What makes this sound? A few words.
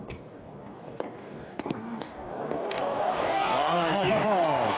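tennis ball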